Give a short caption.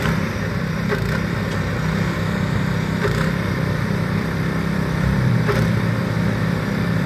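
A machine engine running at a steady speed, a constant low drone.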